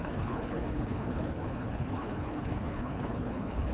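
Steady low rumble and hum of a subway station, with no sharp events.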